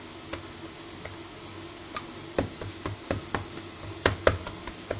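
Wooden rolling pin knocking against a granite countertop as laminated dough is rolled out: about a dozen sharp, irregular knocks starting about two seconds in, the loudest near the end.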